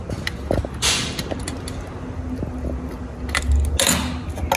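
Scattered light clicks and taps from fingers and tools handling fine wires at a circuit board during soldering, with a brief hiss about a second in and a couple of sharper clicks near the end.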